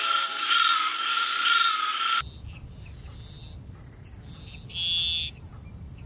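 Male tree frogs calling. First comes a loud call repeated about once a second. It stops abruptly after a cut, and a second small tree frog gives one short call about five seconds in, over a steady high-pitched background chorus.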